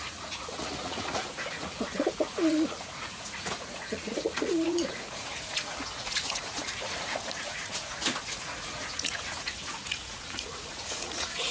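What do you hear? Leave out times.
Birds calling in the background.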